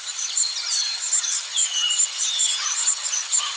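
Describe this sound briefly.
Nature ambience of birds and insects: a fast, steady high insect chirping with short falling bird whistles repeated over it, often in pairs.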